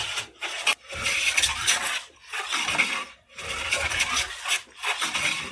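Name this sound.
hand plane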